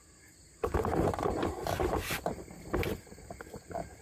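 About a second in, a burst of rapid clattering and knocking lasts roughly two seconds, then thins to scattered fainter clicks, as a hooked fish is fought on a bent rod from a small boat.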